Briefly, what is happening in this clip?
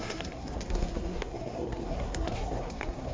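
Mountain bike rattling and clattering over a rough dirt trail at speed: a dense, continuous run of knocks and clicks over a loud low rumble.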